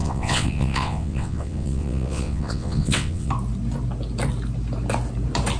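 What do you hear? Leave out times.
A person chewing a mouthful of rice with alamang and pork belly, with faint wet mouth clicks and smacks scattered throughout.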